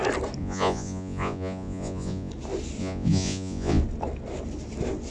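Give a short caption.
White shepherd puppy gnawing a dried beef Achilles tendon chew: irregular crunching of teeth on the hard chew.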